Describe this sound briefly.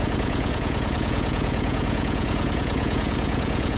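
John Deere 730's two-cylinder diesel engine running steadily under load while pulling a culti-mulcher.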